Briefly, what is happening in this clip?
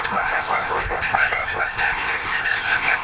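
Large flock of snow geese calling overhead in a dense chorus of high, yelping honks.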